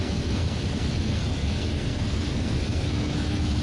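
Loud, steady cabin noise inside a tuned BMW M6 (E63) running flat out at high speed: engine, wind and tyre noise blended into an even rush with a heavy low rumble.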